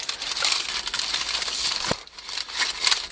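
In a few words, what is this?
paper wrapper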